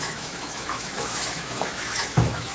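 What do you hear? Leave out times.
Water spraying from a handheld hose sprayer nozzle onto a wet dog's coat and splashing into a tub, a steady hiss with a few brief knocks.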